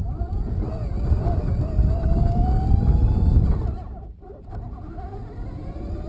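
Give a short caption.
Traxxas Slash RC truck driving on pavement, heard from a camera taped to its body. Its electric motor and drivetrain whine, rising and falling in pitch with the throttle, over a loud rumble and rattle from the tyres and chassis.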